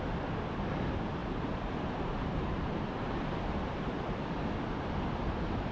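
Steady rushing of ocean surf breaking on the beach, mixed with wind buffeting the microphone, with no distinct events.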